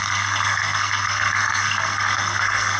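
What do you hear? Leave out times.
Whole chicken deep-frying in a pot of hot oil: a dense, steady sizzle full of tiny crackles and pops as the water in the skin spits off. The crackling is the sign that the skin has turned crisp.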